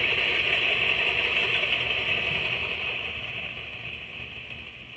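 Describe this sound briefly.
Freight train rolling by on the rails, a steady rumble with a hissing ring.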